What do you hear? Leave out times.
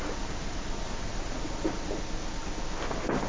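A few short, soft thumps in two small groups.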